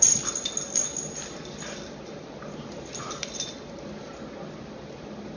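A dog and a cat play-fighting on a tile floor: scuffling with claws clicking on the tiles and a jingling of small metal, in a flurry about a second in and a shorter one around three and a half seconds.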